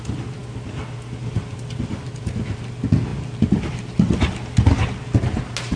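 Hoofbeats of a Percheron/Quarter Horse cross gelding cantering on soft arena sand: a rhythm of dull thuds that grows loudest about three and a half to four and a half seconds in as the horse passes close by, then fades as it moves away.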